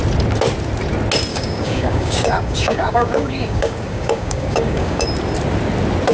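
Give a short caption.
Hammer blows on wood while a ladder is being built, about twenty sharp irregular strikes, a few with a short metallic ring.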